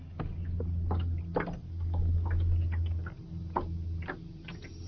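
Small clicks and ticks of fishing tackle being handled: rod, reel and a small jig worked in the fingers. Underneath, a low steady hum that swells and fades a couple of times.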